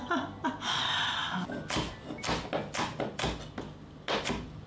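A kitchen knife chopping green pepper on a wooden cutting board: a quick run of sharp knocks, about three or four a second, starting about two seconds in. Before it there is a short rushing noise and a few soft knocks.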